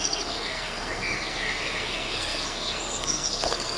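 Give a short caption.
Songbirds singing in the trees.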